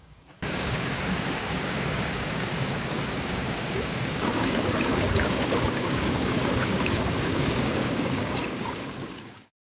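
Flowing stream water rushing steadily; it cuts in abruptly about half a second in and fades out near the end.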